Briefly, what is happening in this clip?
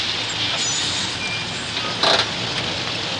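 Ambulance van's engine running steadily as it pulls up and stops.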